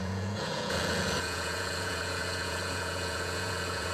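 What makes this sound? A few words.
truck engine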